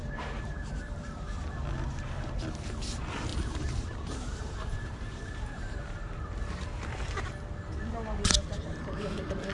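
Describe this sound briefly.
A distant emergency-vehicle siren on a slow wail.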